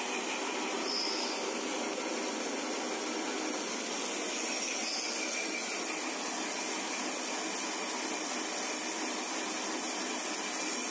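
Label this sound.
knitting machine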